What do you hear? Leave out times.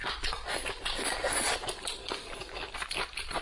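Close-miked chewing and crunching of food: a continual run of crisp bites and mouth clicks.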